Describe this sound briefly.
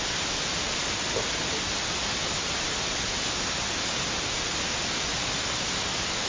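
A steady, even hiss of recording noise, strongest in the high end, with no other sound standing out.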